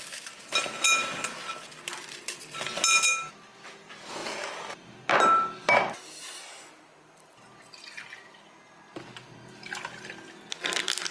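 Biscuits being broken up by hand in a glass mixing bowl: crunching and rattling, with a few ringing clinks off the glass. A saucepan is then handled and set down on the counter.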